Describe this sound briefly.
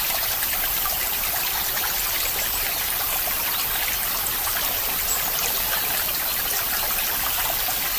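Steady, even rushing noise like a trickling stream, unbroken throughout.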